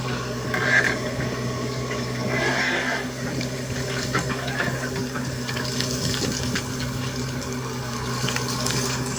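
JCB 3DX backhoe loader's diesel engine running steadily under load as the backhoe digs, with scattered clatters of soil and stones. Just before the end comes a louder crash as a bucketload of earth is dumped into a tractor trolley.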